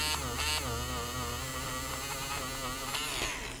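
AFMAT electric eraser motor whirring as it erases coloured pencil from paper, its pitch wavering as it is pressed and eased. It stops near the end.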